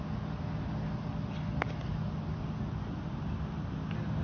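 Steady outdoor background noise with a low hum, and one sharp crack with a short ring just under two seconds in.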